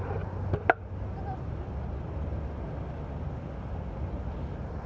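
Outdoor city street ambience: a steady low rumble of road traffic with faint distant voices, and one sharp click about half a second in.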